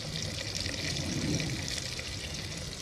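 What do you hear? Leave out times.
Raw chicken pieces sizzling and frying as they are dropped into a hot clay pot (palayok) over a wood fire.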